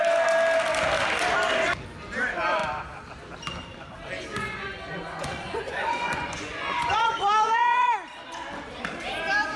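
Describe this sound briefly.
A basketball dribbling and bouncing on a hardwood gym court, mixed with indistinct shouts from players and spectators, all echoing in a large gymnasium.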